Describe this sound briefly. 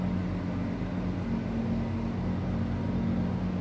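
Steady machine hum with a fast, even low throbbing underneath.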